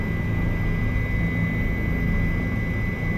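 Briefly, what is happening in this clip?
Helicopter heard from inside the cabin as it lifts off and climbs.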